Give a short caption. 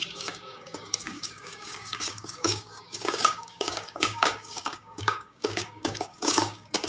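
Metal ladle stirring thick, coarse lentil vada batter in a stainless steel bowl: irregular scrapes and knocks of the ladle against the bowl.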